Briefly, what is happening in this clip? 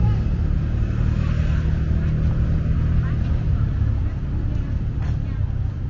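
Street ambience: a steady low rumble of cars and motorbikes on the beachfront road, swelling several times as vehicles pass, with people's voices in the background.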